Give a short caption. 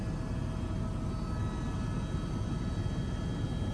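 Helicopter engine and rotors running in flight, heard from inside the cabin as a steady, loud drone.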